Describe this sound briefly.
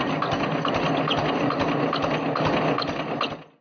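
Single-cylinder air-cooled Petter diesel engine running with a steady, rhythmic knocking beat.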